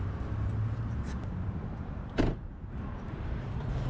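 A car door slammed shut once, a loud thud about halfway through, over a steady low outdoor rumble.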